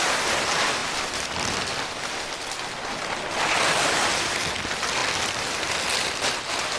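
Black plastic sheeting rustling as it is pulled off a parked motorcycle, loudest near the start and again about three and a half seconds in.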